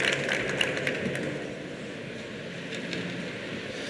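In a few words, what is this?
applause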